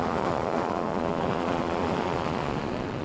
Qianshuiwan Bay, New Taipei City, Taiwan - At the beach
Aircraft flying through, Sound of the waves
Zoom H2n MS+H6 XY